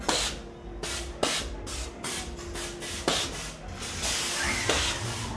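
Haunted-house pneumatic air effects: a string of short, sharp hissing blasts of compressed air, about ten of them, then a longer hiss about four to five seconds in. A low rumble and a steady hum run underneath.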